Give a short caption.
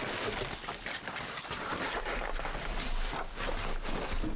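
Light rain pattering steadily, with scattered sharp ticks of drops.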